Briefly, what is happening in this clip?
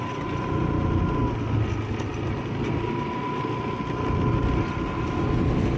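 A vehicle travelling along a road, heard from on board: a steady low rumble of engine and road noise.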